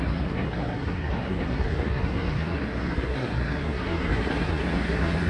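Approaching New York City subway train (an R142 on the 2 line) rumbling steadily on elevated track, growing slightly louder near the end as it nears the station.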